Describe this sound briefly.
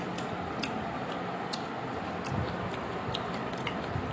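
Steel spoon clicking and scraping against a stainless steel bowl while mixing rice and shredded boiled chicken: irregular light clicks over a steady low hum.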